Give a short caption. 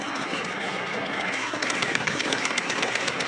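Steady outdoor street background noise.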